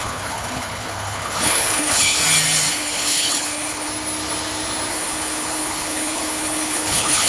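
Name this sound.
track saw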